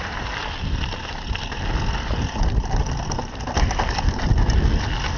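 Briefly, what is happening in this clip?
Mountain bike riding fast down a dirt singletrack: wind buffeting the microphone, tyres on dirt and the bike rattling over bumps in many quick clicks.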